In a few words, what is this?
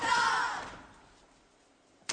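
children's voices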